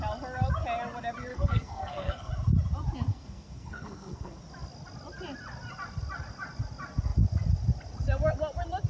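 A flock of farm birds calling over and over in short, overlapping calls, likely the stock for the herding lesson. There is low rumbling underneath and a single sharp thump about a third of the way in.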